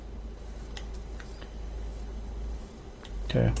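A few faint, separate computer mouse clicks over a low, steady hum.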